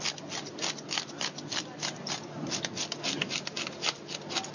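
Hand fish scaler scraping the scales off a gold spot wrasse on a wooden cutting board, in quick, repeated rasping strokes, several a second.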